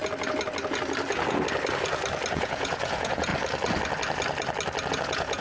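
Small homemade air-cooled Stirling engine running steadily, making a rapid, even clatter of ticks, several a second, while it drives a small generator.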